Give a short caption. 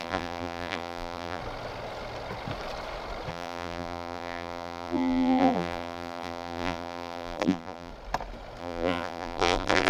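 Steady electric hum of a small boat's bow-mounted trolling motor running.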